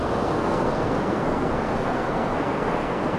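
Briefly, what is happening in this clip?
Ocean surf washing onto a sandy beach.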